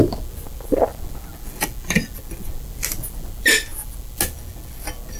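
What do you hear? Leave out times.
Scattered light clicks and knocks from handling a circuit board in its holder as it is taken out.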